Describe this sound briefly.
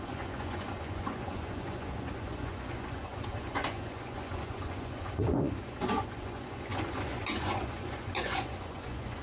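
Metal spatula and spoon clinking and scraping against a stainless-steel wok while a seafood dish in sauce is stirred, in scattered separate clanks with quieter stretches between.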